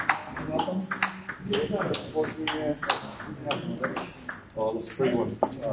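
Table tennis balls clicking off bats and tables in an echoing hall, irregular sharp ticks several times a second, with people talking indistinctly.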